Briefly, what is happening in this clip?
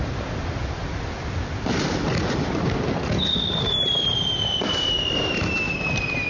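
Fireworks display: aerial shells going off in quick succession.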